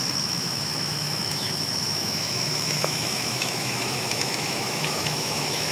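A faint, steady high-pitched chorus of insects, with a few soft clicks in the second half.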